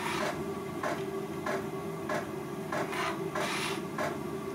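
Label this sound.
pencil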